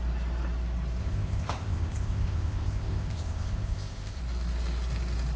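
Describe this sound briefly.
Banh xeo crepe frying in a pan, with faint sizzling under a steady low hum.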